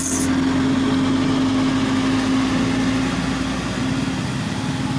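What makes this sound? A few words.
vehicle engine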